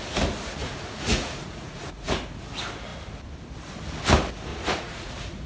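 Kimono fabric rustling in about six short swishes as the sleeves are tied back with a tasuki cord.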